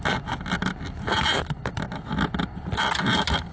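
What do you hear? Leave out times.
A flexible claw pickup tool being pushed and worked through a hole in a car's firewall, scraping and rubbing in irregular bursts.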